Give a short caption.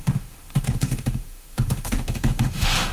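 Typing on a computer keyboard: a quiet, irregular run of key clicks as a short two-word entry is keyed in.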